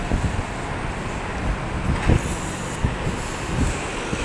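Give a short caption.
Wind buffeting a handheld phone's microphone in irregular low rumbles, over steady outdoor street noise.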